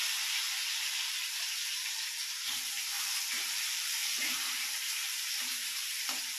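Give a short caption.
Soaked pieces of dried Bombay duck (lotte fish) dropped into hot oil in a wok, sizzling loudly at once and slowly dying down as the wet pieces fry.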